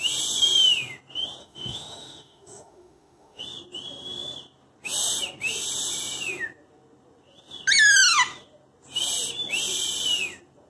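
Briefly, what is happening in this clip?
Alexandrine parakeet calling.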